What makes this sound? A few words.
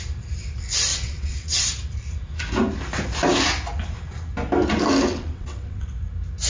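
spray can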